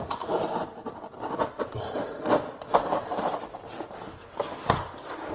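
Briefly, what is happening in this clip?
Sheet vinyl lino being handled and worked into place on a floor: irregular rustling, scraping and sliding of the sheet.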